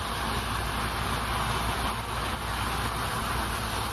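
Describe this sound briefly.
Marinated chicken pieces sizzling steadily as they sear in hot oil in a pan.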